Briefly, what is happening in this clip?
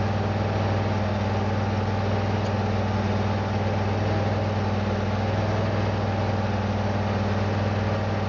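Engine of a new Ferris mower running steadily.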